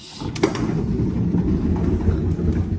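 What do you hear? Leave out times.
Indistinct voices talking in a small room.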